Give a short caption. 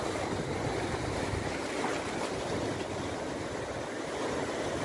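Rough ocean surf breaking over rocks: a steady rushing wash of waves and foam.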